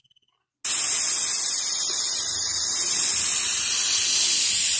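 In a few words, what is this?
airbrush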